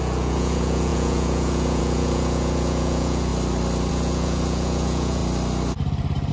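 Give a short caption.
Woodland Mills HM126 portable bandsaw mill's gas engine running steadily, its sound shifting abruptly a few times.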